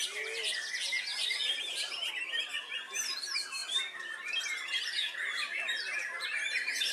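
Several caged white-rumped shamas (murai batu) singing at once: a dense, loud tangle of overlapping whistles, chirps and fast trills with no pause.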